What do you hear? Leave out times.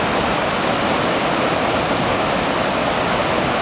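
Steady rush of water.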